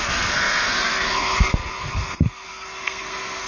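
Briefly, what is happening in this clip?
Henry vacuum cleaner running steadily with a constant whine, while an airbrush hisses in several bursts as paint is sprayed.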